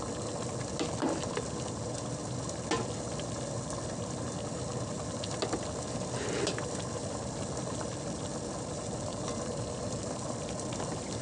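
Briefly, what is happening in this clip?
Utensil clicking and tapping against a poke bowl, about a dozen sharp, brief clicks spread unevenly over a steady low hiss.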